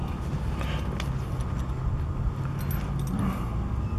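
Steady low wind rumble on the microphone, with a few light clicks and clinks, the sharpest about a second in.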